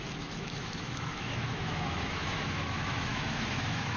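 Sugar-coated half tomato scrubbing over wet skin: a soft, gritty rubbing with faint crackles of sugar grains. A low background rumble grows louder as it goes.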